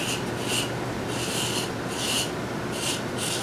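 Single-edge Micromatic Clog Proof safety razor scraping through stubble on a lathered neck, faint short strokes about two a second. The crisp scratch of each stroke shows the blade is still cutting very well.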